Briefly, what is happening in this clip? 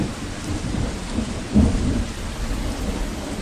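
Steady rain with rolls of thunder.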